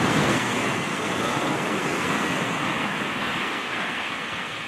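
Ocean surf: a wave breaking and washing up the beach, a steady rush of water that is loudest in the first second and slowly eases off.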